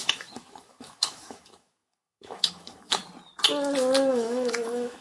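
Eating by hand from steel plates: fingers mixing rice and fish curry and mouths chewing make scattered clicks and smacks. Near the end comes one drawn-out, wavering vocal sound about a second and a half long.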